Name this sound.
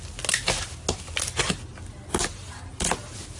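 slime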